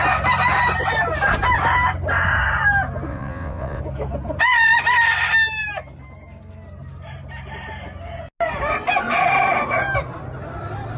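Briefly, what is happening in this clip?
Gamefowl roosters crowing again and again, the crows often overlapping, from more than one bird.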